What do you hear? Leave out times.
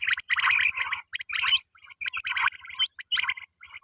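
Quail calling in rapid rattling bursts, repeated over and over with short gaps.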